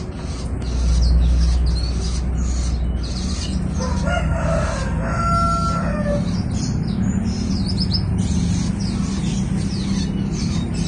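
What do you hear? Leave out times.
Canaries chirping throughout.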